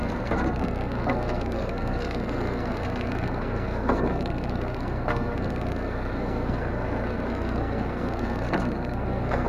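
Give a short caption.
A shrimp trawler's engine running steadily as the net drum winds in the trawl net, with a few faint knocks.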